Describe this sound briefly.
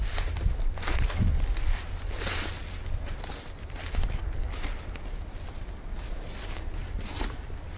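Footsteps crunching through dry leaf litter and brushing past twigs, uneven steps.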